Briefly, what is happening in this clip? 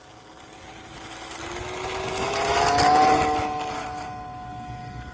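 Modelhob Fénix RC model plane's motor and propeller whining as it throttles up for its takeoff run.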